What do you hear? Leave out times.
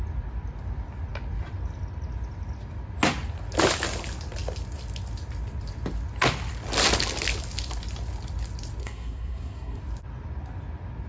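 Sword blades cutting through cartons.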